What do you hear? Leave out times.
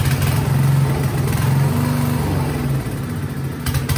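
Briggs & Stratton single-cylinder engine on a small 5 hp Coleman generator catching on the starter-cord pull and running steadily.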